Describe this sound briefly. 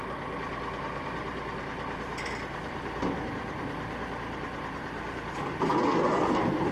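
Diesel engine of a 1986 Peterbilt 310 front-load garbage truck with an Amrep Octo body running steadily while its lift arms dump a dumpster over the cab and set it back down.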